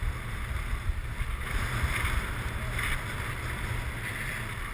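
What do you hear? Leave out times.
Wind rushing over a helmet-mounted action camera's microphone with the hiss of edges sliding over packed snow on a downhill run, getting gradually quieter as the rider slows.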